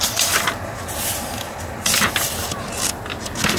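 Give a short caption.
Pages of a paper book being turned and handled.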